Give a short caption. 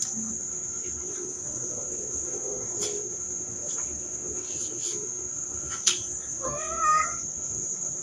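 Crickets keep up a steady high trill.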